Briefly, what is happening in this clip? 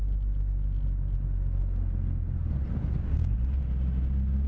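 Car engine and road noise heard from inside the cabin while driving: a loud, steady low drone.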